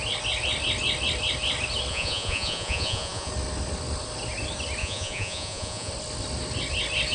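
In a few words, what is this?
bird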